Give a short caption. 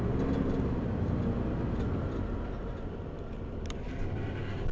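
Mercedes-Benz Citaro city bus engine idling steadily while the bus stands still.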